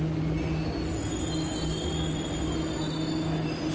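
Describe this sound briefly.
Alstom Metropolis Serie 100 subway train braking to a stop at a platform.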